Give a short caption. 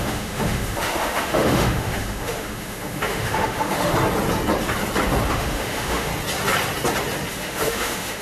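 Excavator-mounted hydraulic demolition crusher breaking reinforced concrete: irregular cracking and crunching of concrete and rebar over the steady running of the excavator's diesel engine.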